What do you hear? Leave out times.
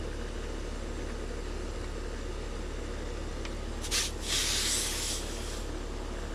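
Heat pump outdoor condenser running in cooling mode: a loud, steady low hum from the compressor and condenser fan.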